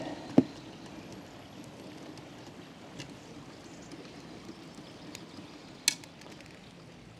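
Hex screwdriver and hands working on a robotic mower's plastic bumper while its fixing screws are driven in. A short rustle opens, then a few sharp clicks and taps follow; the loudest come about half a second in and about five and a half seconds in. A faint steady hiss runs beneath.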